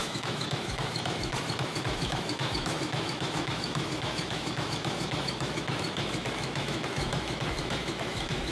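Rapid footfalls pounding on the belt of a Matrix treadmill driven by foot power with its motor off, about five steps a second, over the low rumble of the moving belt.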